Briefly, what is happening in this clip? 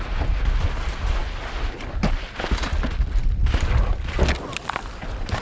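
Wind noise on a helmet camera and the rumble of mountain-bike tyres on a loose dirt and rock downhill trail, with a run of hard knocks and clatters from the Santa Cruz Bronson mountain bike as it crashes in the loose ground.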